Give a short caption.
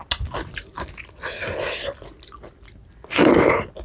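Close-miked eating sounds: wet chewing and mouth smacks of rice and curry eaten by hand, with fingers squishing rice and gravy on the plate. Several louder bursts stand out among the irregular small clicks.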